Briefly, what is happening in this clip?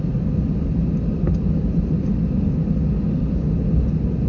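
Airbus A320-200 taxiing, heard from inside the passenger cabin: a steady low rumble from its jet engines at idle thrust, with a faint steady hum above it.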